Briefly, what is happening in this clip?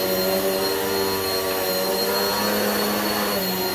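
Eureka PowerSpeed upright bagless vacuum cleaner running on carpet, pushed back and forth.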